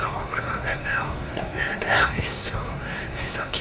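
A man whispering close to the microphone: a stream of breathy, unvoiced words with sharp 's' sounds.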